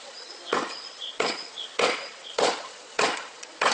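A tool striking wood in a steady rhythm: six sharp blows about 0.6 seconds apart.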